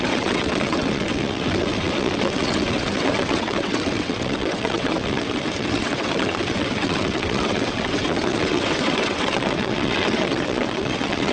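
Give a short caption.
Steel runners of a DN iceboat running over the ice under sail, making a steady, crackly rumbling hiss as the boat gathers speed.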